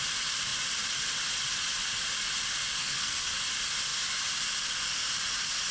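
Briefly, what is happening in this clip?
Steam locomotive No. 148 venting steam at track level, a loud, steady hiss that neither rises nor falls. No exhaust beats are heard, so the engine is standing still.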